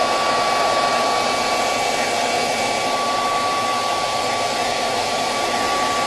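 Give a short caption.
Handheld hair dryer blowing steadily, with a constant high whine over the rush of air, drying out a combi boiler's water-soaked flow sensor.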